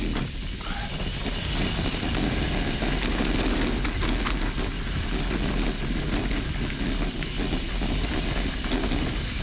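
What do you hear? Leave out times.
Mountain bike being ridden along a dirt trail: steady wind noise on the microphone over a rumble of tyres on the ground, with frequent small clicks and rattles from the bike over rough terrain.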